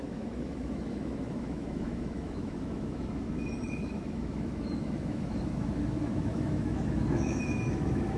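Truck diesel engine idling, heard from inside the cab as a steady low rumble that grows slowly louder toward the end.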